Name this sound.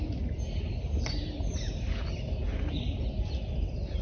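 rooster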